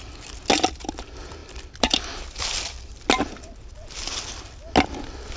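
A hand digging tool striking into the ground four times, roughly every one and a half seconds, with scraping between the strikes.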